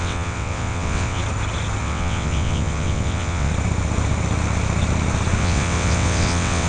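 Harley-Davidson Shovelhead V-twin engine running steadily while riding, heard from a helmet camera with wind rushing over the microphone. It grows slightly louder toward the end.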